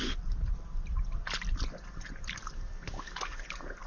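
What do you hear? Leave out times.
A dog wading in a shallow muddy pool: scattered sloshing, dripping and squelching as its paws move through water and mud.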